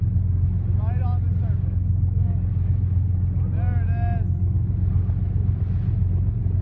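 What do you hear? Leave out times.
A boat's engine running steadily, a constant low drone.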